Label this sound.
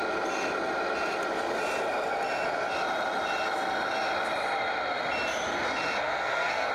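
reversing beeper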